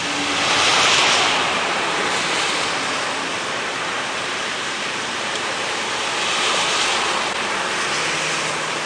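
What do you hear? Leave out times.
Heavy rain falling steadily in gusty wind, swelling louder several times.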